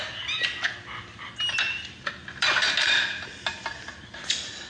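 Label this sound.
kennel gate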